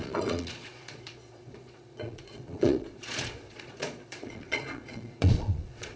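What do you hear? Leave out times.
Irregular knocking, scraping and rustling as pieces of a rotten log face are worked out of a log wall by hand and fall onto plastic sheeting.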